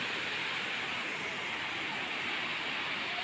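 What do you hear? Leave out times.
Swollen, muddy floodwater rushing in a torrent past a bridge wall: a loud, steady rush of water.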